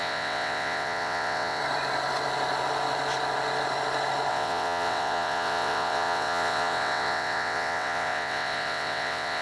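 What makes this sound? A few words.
machine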